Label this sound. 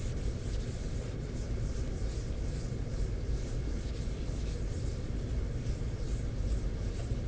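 chalkboard eraser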